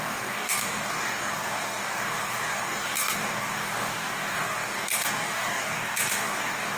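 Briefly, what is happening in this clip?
Typing on a mechanical keyboard.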